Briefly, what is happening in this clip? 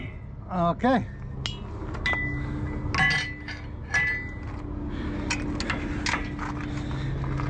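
Sharp metal clinks and knocks from hands working at a road train trailer's rear fittings.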